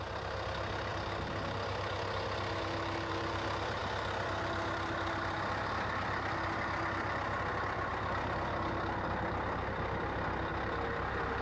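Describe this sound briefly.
Scania 164 truck's V8 diesel engine idling steadily with a deep, even rumble.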